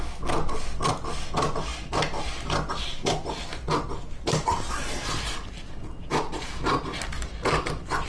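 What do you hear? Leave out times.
Large tailoring scissors cutting through a cardboard pattern sheet: a long run of irregular crunching snips, the blades clicking shut, with rubbing of the card between cuts.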